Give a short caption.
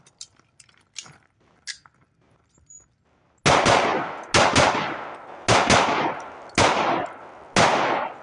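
CZ P01 9mm pistol fired in two rapid strings of shots, each crack trailing off in a short echo.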